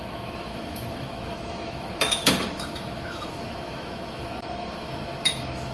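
A few light clinks of a metal spoon as diced pimentos are spooned into a skillet, the loudest a quick cluster a little over two seconds in, over a low steady room hum.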